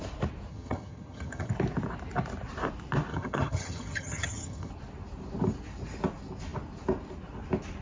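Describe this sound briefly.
Scattered light knocks and taps, a few at a time.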